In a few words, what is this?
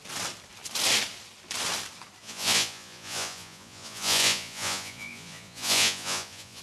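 pruning hook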